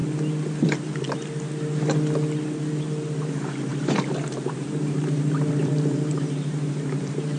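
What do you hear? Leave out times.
Kayak sounds while a hooked fish is played: a steady low hum throughout, light water noise, and a few sharp knocks.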